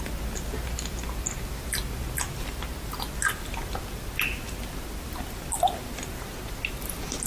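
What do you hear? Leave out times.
A person chewing raw salmon sashimi close to the microphone: soft, wet mouth smacks and clicks at irregular intervals.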